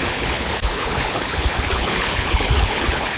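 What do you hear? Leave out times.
Steady rush of running water from a small rocky bush creek, with uneven low wind buffeting on the microphone.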